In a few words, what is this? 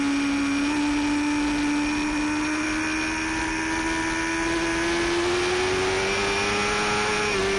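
motorcycle engine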